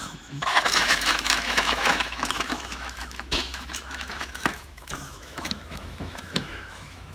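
Crinkling and rustling as fingers dig french fries out of a foam takeout container, loudest for about two seconds starting half a second in, followed by a few separate sharp clicks and taps.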